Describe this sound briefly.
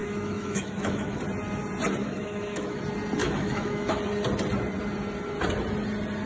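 Hydraulic briquette press running: a steady hum from its hydraulic pump and motor.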